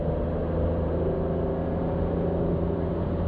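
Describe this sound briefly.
Motorcycle engine running as it is ridden along a winding road, its pitch stepping up and down a few times between longer steady stretches, over a steady rush of road and wind noise.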